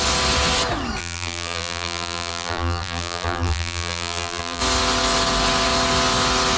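Muc-Off battery-powered pressure washer spraying, its pump motor whining over the hiss of the water jet as it rinses a bike drivetrain. The motor note drops and climbs back about half a second in and twice more around two and a half to three and a half seconds in, as the trigger is let go and squeezed again.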